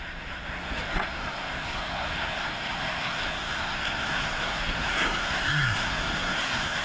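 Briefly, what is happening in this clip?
Yamaha outboard motor running steadily as the boat travels under way, with water rushing past the hull.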